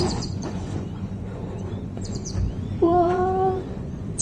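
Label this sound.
bird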